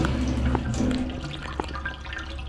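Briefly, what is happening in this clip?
Water dripping and trickling.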